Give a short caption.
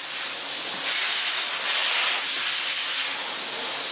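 Steam-cleaning gun hissing as it blasts a jet of pressurized steam, almost without a break.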